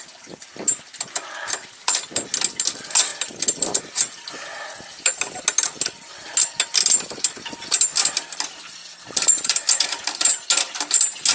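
Irregular sharp metallic clicks and clanks of hand work on a fender holder bracket: it is being fitted to a boat's railing and its fastenings tightened with an open-end wrench.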